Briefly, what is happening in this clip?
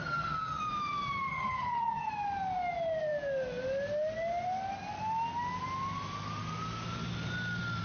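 Police car siren on a slow wail.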